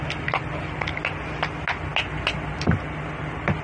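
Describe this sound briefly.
Irregular small clicks and taps, about fifteen scattered through.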